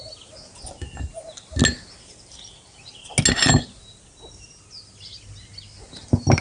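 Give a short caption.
Steel kick-start parts of a Honda Tact AB07 scooter (spindle, driven gear and ratchet pinion) clinking together as they are handled.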